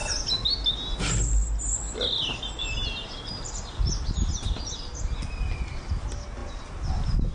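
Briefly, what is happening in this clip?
Birds chirping and singing in short, quick phrases over a steady low rumble. A few sharp knocks stand out.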